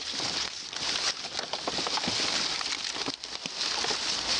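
Plastic garbage bags, paper and cardboard rustling and crinkling in quick, irregular crackles as a gloved hand rummages through trash in a dumpster.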